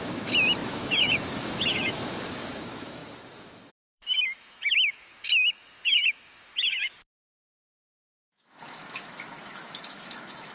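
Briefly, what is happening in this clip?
Small birds chirping in quick short phrases over a bed of trickling, running water, cut in short stretches with two brief silent gaps.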